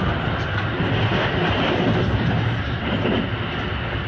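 Haruka airport express train running at speed, heard from inside the passenger car as a steady rumble of wheels and track. The noise swells louder for a moment about two seconds in.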